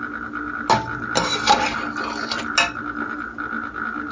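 Metal slotted spoon stirring chicken curry in a stainless steel pot, clinking and scraping against the pot. There is a sharp clink about a second in, a scrape just after it, and another sharp clink near three seconds.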